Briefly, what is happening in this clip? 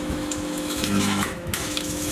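Microwave oven running at several times its rated power, with a steady electrical hum, while a circuit board burns inside with crackling, snapping and hissing.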